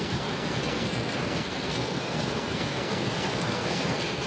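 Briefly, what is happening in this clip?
A long freight train of railway tank cars rolling past close by: steady, continuous wheel-on-rail noise from the passing wagons.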